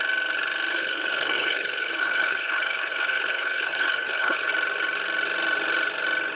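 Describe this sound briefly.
Scroll saw running, its fine blade cutting through a coin held by friction in a wooden holder, giving a loud, steady whine of several fixed pitches.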